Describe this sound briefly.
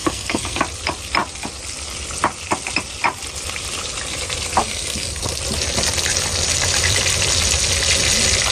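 A black stone pestle pounding in a stone mortar, a quick string of knocks, gives way to a steady frying sizzle.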